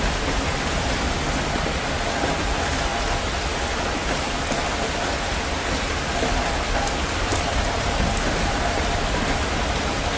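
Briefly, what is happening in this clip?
Steady rain falling.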